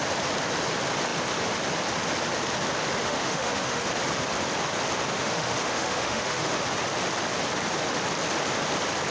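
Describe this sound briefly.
Mountain stream rushing steadily over and between granite boulders, a constant even roar of rapids.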